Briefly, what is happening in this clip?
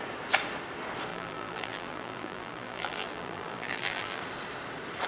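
A metal fork scraping through the flesh of a baked spaghetti squash half, pulling it into strands: faint, irregular scratching strokes.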